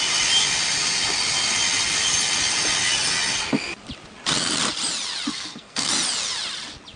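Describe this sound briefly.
Woodworking power tools in turn.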